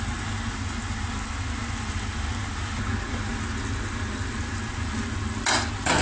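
Tofu and kangkong simmering in a frying pan, a steady frying sound. Near the end, two sharp clanks half a second apart as the glass pan lid is lifted off and set down.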